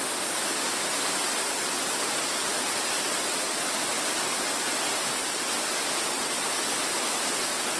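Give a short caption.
Waterfall rushing steadily: an even, unbroken hiss of falling water with little low rumble.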